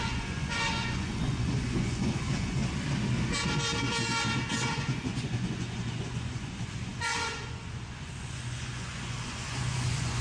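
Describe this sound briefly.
Train horn giving short toots in groups.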